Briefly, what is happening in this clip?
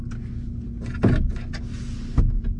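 Car interior: a seat belt pulled across and buckled, with a string of small clicks and rattles, over the car's steady low hum. Later come a couple of thumps and two short swishes.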